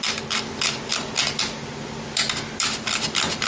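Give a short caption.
Small steel carving tool taking short scraping cuts into a tagua nut (vegetable ivory).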